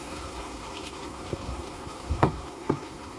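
Sliced onions frying in oil in an aluminium pot, sizzling steadily as a bowl of chopped tomatoes is tipped in. Two sharp knocks, a bowl or spoon against the pot, come a little over halfway through.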